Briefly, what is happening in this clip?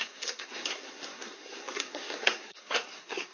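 Close-miked eating of a cream-filled waffle: crisp waffle crust bitten and chewed, with many small irregular crackles and crunches mixed with soft, wet mouth sounds.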